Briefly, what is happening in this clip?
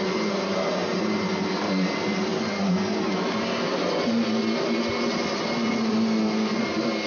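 Upright vacuum cleaner running steadily as it is pushed over carpet.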